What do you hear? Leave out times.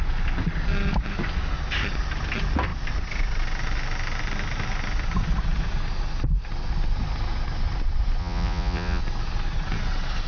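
Scania bus diesel engine idling at about 500 rpm, a steady low rumble heard inside the bus.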